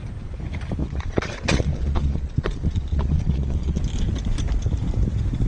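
Wind buffeting the microphone of a handheld action camera, a low rumble, with irregular footsteps and knocks as the camera is carried at a walk.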